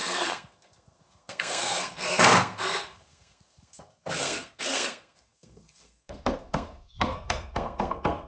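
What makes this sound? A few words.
hatchet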